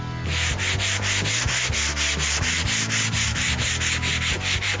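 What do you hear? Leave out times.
Hand sanding of a lightly rusted steel sheet with grit-60 emery cloth.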